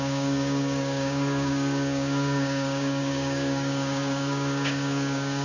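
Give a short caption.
A male classical voice holding one steady note on a single pitch, unbroken and without ornament, in the Hindustani manner of sustaining a sur.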